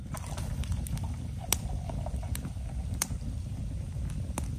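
Hot chocolate poured from a thermos into a metal mug, over a wood campfire that crackles with several sharp pops.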